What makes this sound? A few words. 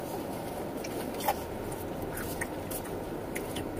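chewing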